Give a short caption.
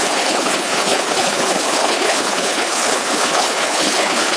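Mountain waterfall pouring over rock: a steady, even rush of falling water.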